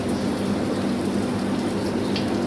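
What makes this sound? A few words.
popcorn stove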